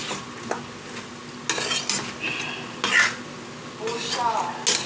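Metal spatula scraping and stirring chicken pieces in a metal wok, four strokes an uneven second or two apart, as the adobo sauce cooks down to a glaze over the gas flame.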